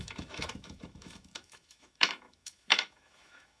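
Small metal clicks and clinks as a brass hinge and its holding screws are handled on a wooden workbench: a flurry of light ticks in the first second or so, then a few sharp separate clicks about two to three seconds in.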